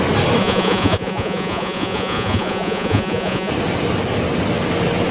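Steady noise of a moving vehicle, with a brief drop in level about half a second in.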